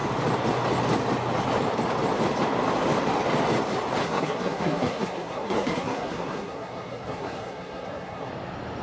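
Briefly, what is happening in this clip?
Coaches of a DMU train rolling past close by, wheels clattering over the rail joints.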